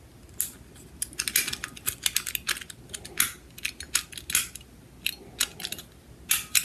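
Light, irregular metallic clicks and rattles from an old, worn Master Lock 175 brass combination padlock being worked in the hands, its dials turned and its shackle handled. The clicks come singly and in small clusters, a few a second, with a sharper pair near the end.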